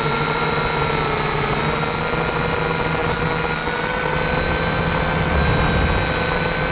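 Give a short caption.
Syma X5C-1 quadcopter's small brushed motors and propellers whining steadily, heard through its onboard camera's microphone.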